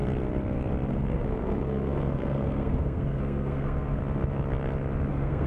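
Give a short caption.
Honda CG Fan 150's single-cylinder four-stroke engine running hard at steady high revs through a Torbal Racing aftermarket exhaust while the bike cruises at highway speed.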